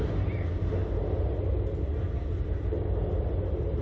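Steady low rumble of outdoor background noise on the ride capsule's onboard microphone, with a short faint voice about half a second in.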